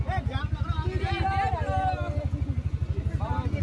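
A small vehicle engine running with a rapid, steady chug, heard from a passenger seat, with people talking over it.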